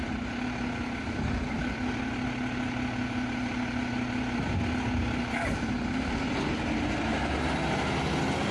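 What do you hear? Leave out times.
Mack LEU garbage truck with a Labrie Helping Hand automated side-loader arm working: a steady hydraulic and engine whine while the arm lifts and dumps recycling carts. Sharp hisses and bangs come a few times as the air brakes release and the carts empty.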